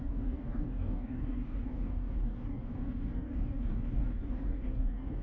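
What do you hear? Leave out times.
Steady rumble of wind on the microphone and tyres rolling over the trail on a moving mountain bike.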